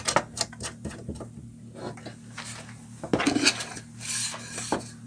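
Steel bolts and a cap nut clicking as they are handled, with a brief scraping rub a little after four seconds as the steel barn-door track bar and a pine standoff block are handled and fitted together.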